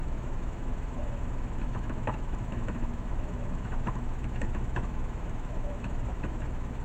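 Scattered, irregular keyboard clicks of slow typing, a few keystrokes a second apart, over a low steady room hum.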